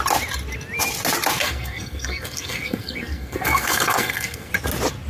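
Sharp clacks and knocks from a manual jab planter worked by hand while planting corn, coming in small groups with a cluster about three and a half seconds in. Between them, a bird gives a few short chirps.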